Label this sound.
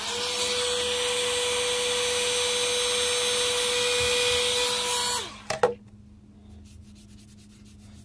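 heat gun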